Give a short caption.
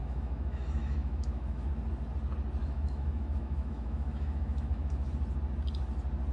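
A steady low rumble with a faint, fast pulse in it, unchanged throughout, with only faint soft sounds above it.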